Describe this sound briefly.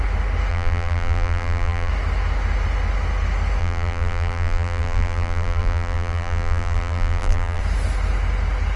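Diesel locomotive idling with a steady low rumble.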